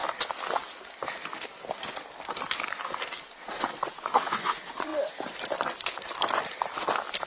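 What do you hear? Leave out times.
Footsteps crunching on a rocky dirt trail with trekking poles tapping the stones, an irregular run of crunches and sharp clicks.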